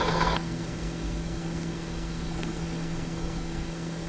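A simulated conveyor's machine sound from factory-simulation software cuts off suddenly about half a second in. It leaves a steady low electrical hum and faint hiss.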